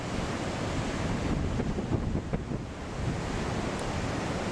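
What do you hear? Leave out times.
Steady rush of heavy storm-driven surf mixed with strong wind buffeting the microphone, swelling in gusts a few times.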